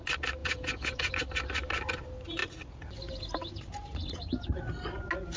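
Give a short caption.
Hacksaw cutting a grey plastic drain pipe.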